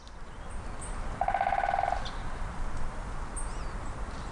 Via Villa Patt, Sedico BL, Italia - rhythmic concert
Woodpecker’s rhythmic concert in a wood (Villa Patt di Sedico, Belluno, Italy)